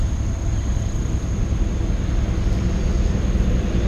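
Wind buffeting the camera microphone: a loud, fluttering low rumble, with a thin steady high whine running through it.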